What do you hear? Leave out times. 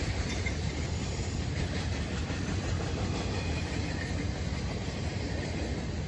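Freight train rolling past at close range: a steady, loud rumble of steel wheels on the rails as a string of flatcars loaded with track-maintenance machines goes by.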